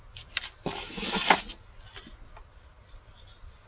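A journal being turned and slid across a paper-covered table: a short rustling scrape of paper about a second in, with a few light taps and clicks around it.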